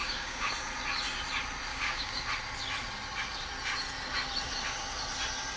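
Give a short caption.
N scale model trains running on the layout track.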